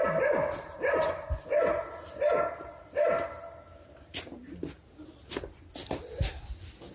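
A dog barking repeatedly, about five barks in the first three and a half seconds, then a few faint clicks and knocks.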